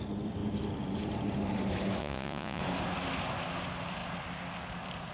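Distant engine drone of a passing vehicle, swelling to its loudest about two seconds in and then slowly fading.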